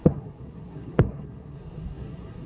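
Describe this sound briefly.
Aerial firework shells bursting.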